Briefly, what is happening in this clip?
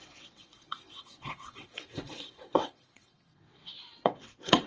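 A chef's knife cutting raw beef heart on a wooden cutting board: soft slicing and scraping sounds, with about four sharp knocks as the blade meets the board.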